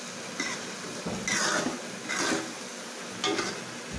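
Metal spatula stirring and scraping thick chili sauce in an aluminium wok, in four or five short strokes, the loudest about one and a half seconds in, over a faint sizzle. A sharp clink comes near the end.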